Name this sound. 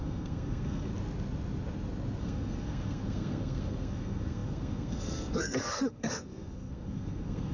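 cough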